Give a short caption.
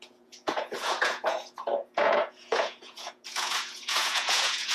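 Cardboard packaging rustling and scraping as flat-pack particleboard shelf panels are slid out of their box and laid on a tile floor, with a few sharp knocks as panels are set down.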